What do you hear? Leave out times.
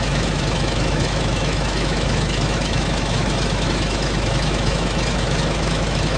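John Deere 935 combine harvester's engine starting from cold.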